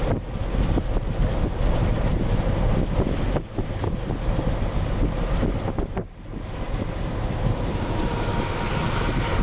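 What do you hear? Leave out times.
Strong wind rushing and buffeting across the microphone, loud and continuous with brief dips.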